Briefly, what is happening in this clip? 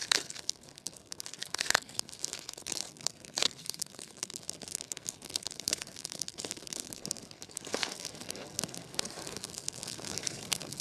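Small fire of birch bark and dry sticks crackling as it catches.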